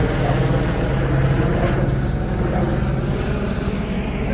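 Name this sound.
helicopter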